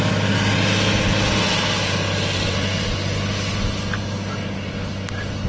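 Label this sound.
tractor engine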